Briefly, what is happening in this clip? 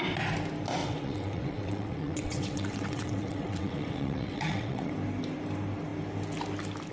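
A metal ladle serving tom yum soup into a bowl: liquid pouring and dripping.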